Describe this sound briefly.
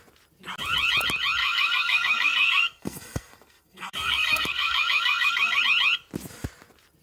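Indoor doorbell ringing over and over.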